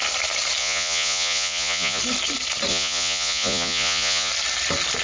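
Chicken legs sizzling steadily as they brown in hot oil in a saucepan, with a few short knocks of metal tongs against the pan as the pieces are turned, near the end.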